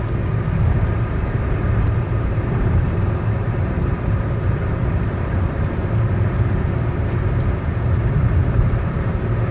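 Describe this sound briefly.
Steady drone of a car cruising at highway speed, heard from inside the cabin: a low engine and tyre rumble on the road surface, with a few faint ticks.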